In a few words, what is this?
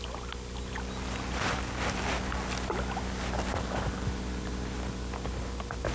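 water splashing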